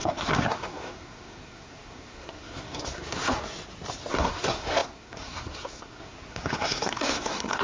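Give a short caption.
Cardboard boxes and clear plastic packaging being handled: scattered rustling, scraping and light knocks as items are shifted and a boxed figure is opened.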